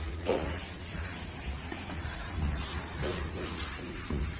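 Chalkboard duster rubbing across a blackboard in repeated strokes, wiping chalk writing off the board.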